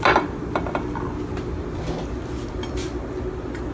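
A single short clink of a ceramic plate as the gelatin is lifted off it, followed by a few faint handling ticks over a steady low hum.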